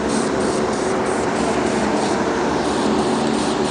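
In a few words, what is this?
spray can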